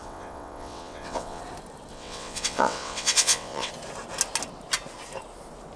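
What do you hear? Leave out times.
Scattered metallic clicks, clinks and knocks of a steel skewer and hook against the brick rim of a tandoor as a hanging lamb carcass is lowered in and the skewer is set across the opening.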